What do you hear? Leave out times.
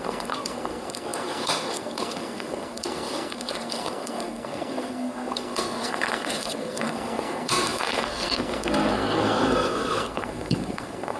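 Close-miked eating of chicken noodles (mie ayam): chewing mouthfuls, with sharp clicks of metal chopsticks against a metal tray and a few louder short bursts of mouth noise.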